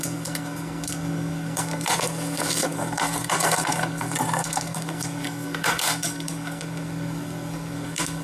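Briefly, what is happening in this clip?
Plastic ink-pad case being handled and opened on a craft mat: scattered sharp clicks and taps of plastic on plastic, in a few short clusters, over a steady low hum.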